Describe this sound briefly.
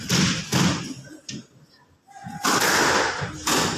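Squash rally.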